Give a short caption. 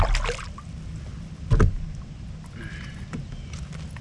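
Handling noise in a plastic fishing kayak while a freshly caught small chain pickerel is lifted from the water and held. Three loud sudden bumps.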